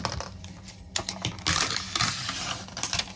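Thin clear plastic snap-on lid being pried off a round deli tub: a run of sharp clicks and crackles of flexing plastic, thickest for about a second just past the middle as the lid comes free.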